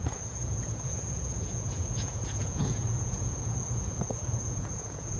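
Crickets trilling steadily in the night, one high unbroken tone, with a few faint knocks about two, three and four seconds in.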